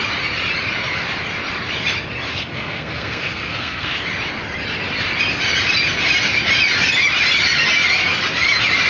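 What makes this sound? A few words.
parrot flock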